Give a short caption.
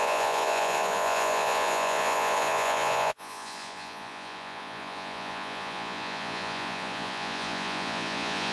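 Container freight wagons rolling past at close range under a concrete overpass, wheels clattering on the rails.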